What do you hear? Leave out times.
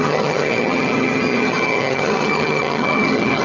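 Upright vacuum cleaner running steadily as it is pushed over carpet: a constant motor whine over a rush of air.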